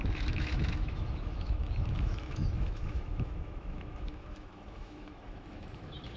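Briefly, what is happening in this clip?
Wind buffeting the microphone on a moving bicycle, over a steady low rumble of tyres rolling on a country lane.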